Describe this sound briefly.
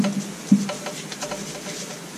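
Gloved hands patting and rubbing dry seasoning into a raw whole chicken: a string of soft, irregular pats and squelches.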